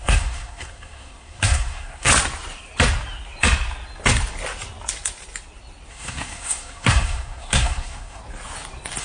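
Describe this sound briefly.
Fiskars XA3 machete chopping into a spruce trunk.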